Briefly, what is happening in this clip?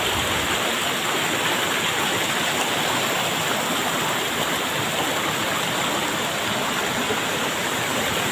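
Shallow rocky stream rushing over stones and small cascades: a steady, even rush of water.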